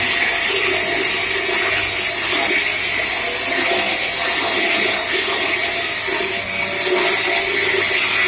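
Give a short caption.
Electric plate rolling machine running steadily, its motor, belt, gearbox and chain drive turning the rolls as a steel plate is bent into a cylinder.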